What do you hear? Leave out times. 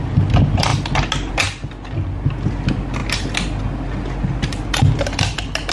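Crinkling and crackling of the plastic wrap and tape being peeled off an L.O.L. Surprise ball.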